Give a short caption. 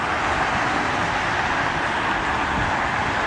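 Jet airliner engines.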